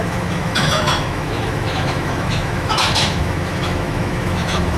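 A knife clinking against a metal wire strainer basket and tray while cooked sheep head meat is cut into it: a few sharp metallic clinks, the loudest about half a second in and again about three seconds in, over a steady low background hum.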